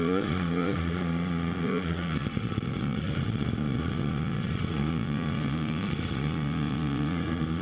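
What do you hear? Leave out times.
Vintage Ski-Doo snowmobile's two-stroke engine running under the rider, its pitch rising and falling with the throttle.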